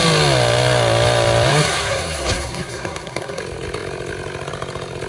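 Chainsaw running at high revs, then the throttle is released just under two seconds in and the engine note falls away to a lower, steadier idle, with a sharp knock about half a second later.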